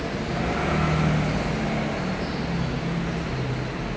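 Low, steady rumble of road traffic, a motor vehicle's engine running.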